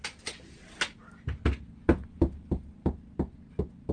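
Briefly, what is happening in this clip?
A few light clicks.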